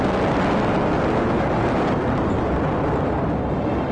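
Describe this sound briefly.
Jet noise from a Black Eagles T-50B with its single General Electric F404 turbofan as it pulls up steeply overhead.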